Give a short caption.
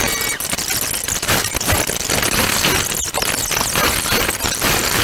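Red coloured pencil scratching on paper in quick back-and-forth shading strokes, close to the microphone.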